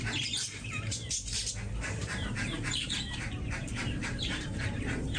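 A flock of budgerigars chattering and squawking continuously, with rapid overlapping chirps.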